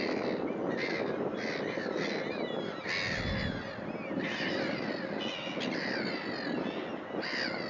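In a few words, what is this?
bird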